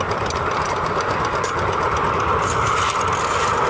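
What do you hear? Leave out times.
A 5-inch gauge Bagnall-style live steam locomotive running along its track, heard from the footplate: a steady hiss and rumble with faint, irregular clicks.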